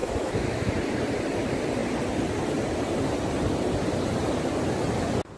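Steady rushing of river water pouring through a concrete weir, mixed with wind on the microphone; it cuts off abruptly near the end.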